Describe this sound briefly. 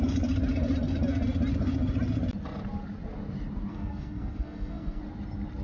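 Motorboat engine running steadily at low speed.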